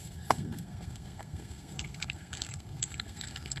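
Handling noise from gear being laid down and a hand rummaging in a leather bag: light scattered clicks and rustling, with one sharp tap about half a second in, over a low rumble.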